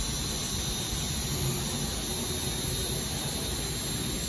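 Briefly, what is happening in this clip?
Cordless drill running steadily without a break, drilling through the bus's metal roof.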